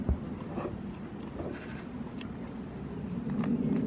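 Adult goat licking and nibbling at a hand: a few faint, short clicks and mouth noises over a steady low background noise.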